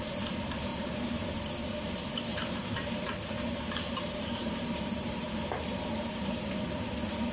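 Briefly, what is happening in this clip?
Steady sizzle of food frying in a pan, with a few light clicks.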